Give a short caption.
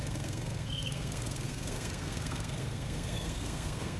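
Steady low rumble of jammed city traffic, motorcycle and car engines running close by at slow speed.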